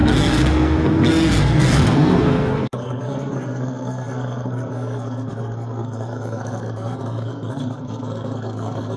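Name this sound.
car engine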